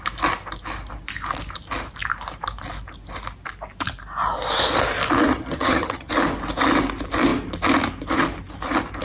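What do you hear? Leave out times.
A person chewing chocolate cereal in chocolate milk: steady, rhythmic crunching.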